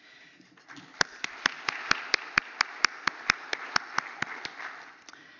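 Audience applause that builds about half a second in and fades near the end, with one set of sharp, louder claps close by, about five a second, standing out over it.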